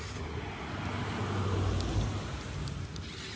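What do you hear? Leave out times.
Battery-powered toy RC rock crawler driving and climbing over loose soil, its small electric motors whirring and its tyres churning the dirt.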